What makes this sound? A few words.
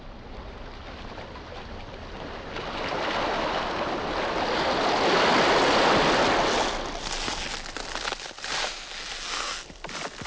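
noise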